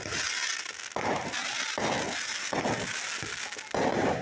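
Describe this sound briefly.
Aerial fireworks going off.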